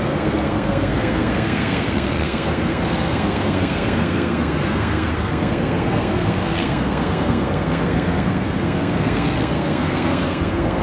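A pack of motocross dirt bikes racing together around a dirt track in a large covered arena, many engines revving at once into a loud, steady wall of engine noise.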